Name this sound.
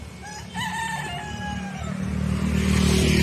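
rooster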